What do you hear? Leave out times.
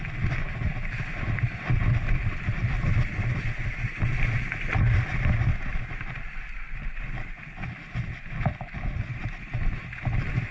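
Mountain bike rolling over a rough trail: a steady rumble with frequent knocks and jolts.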